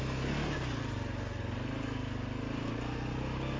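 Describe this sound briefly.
CF Moto 520L ATV engine running steadily while riding.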